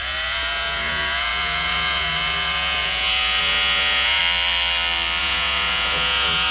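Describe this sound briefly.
Small electric motor of a handheld power cutter trimming excess fiberglass cloth from the edge of an epoxy-wetted paddle blade.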